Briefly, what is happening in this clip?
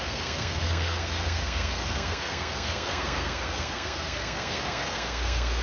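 Heavy rain falling steadily, with water streaming off the roof edge onto the courtyard floor.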